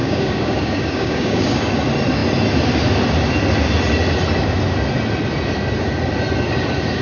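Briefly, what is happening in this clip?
Intermodal train's double-stack container cars rolling past, steel wheels running on the rails with some thin wheel squeal.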